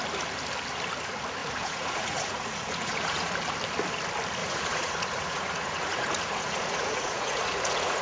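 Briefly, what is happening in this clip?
Shallow, fast-flowing river riffle rushing steadily.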